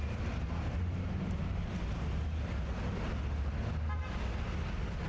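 Outdoor city street ambience: a steady low rumble of traffic, with two short pitched sounds near the end.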